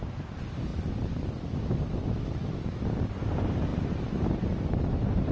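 Wind buffeting the microphone: a loud, gusty low rumble, with beach surf behind it.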